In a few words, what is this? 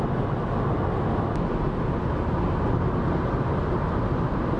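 car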